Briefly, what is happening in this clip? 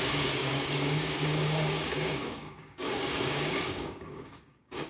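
Countertop blender pureeing dog food kibble and goat milk into a thick puppy mush.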